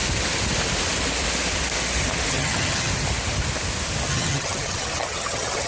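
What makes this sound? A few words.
footsteps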